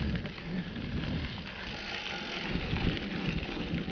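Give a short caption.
Mountain bike being ridden over a dirt trail: continuous tyre noise with the chain and frame rattling in small clicks.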